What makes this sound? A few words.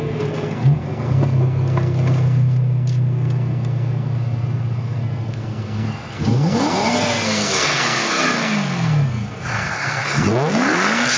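car engine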